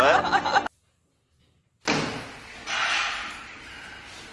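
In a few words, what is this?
laughter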